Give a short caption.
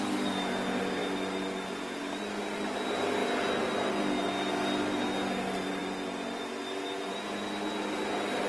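Shark Powered Lift-Away NV681UKT upright vacuum cleaner running on carpet.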